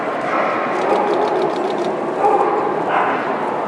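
Background din of a large, echoing show hall: a crowd murmuring, with a dog barking somewhere in the hall.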